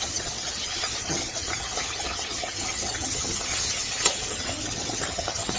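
Urad dal kachoris deep-frying in hot oil in a kadhai: a steady sizzle and bubbling, with a few light clicks of a slotted metal spoon against the pan.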